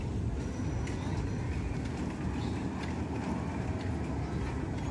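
Outdoor fairground background noise: a loud, steady low rumble with faint scattered clicks.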